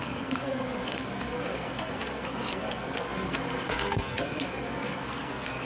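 Eating with chopsticks and a metal spoon from a stainless steel bowl of rice: small clicks and scrapes of the utensils against the bowl, with a cluster of sharper clinks and one louder knock about three and a half seconds in.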